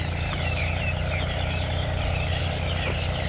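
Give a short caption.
Evening chorus of calling insects and frogs, a dense, continuous mass of high chirps and trills, over a steady low hum.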